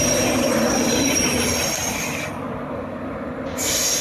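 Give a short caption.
LNER InterCity 225 train of Mark 4 coaches running along the platform with a steady rumble of wheels on rails.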